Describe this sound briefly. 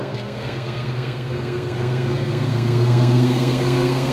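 Car engines accelerating hard and shifting gears as cars drive past, each revving up and dropping back in pitch.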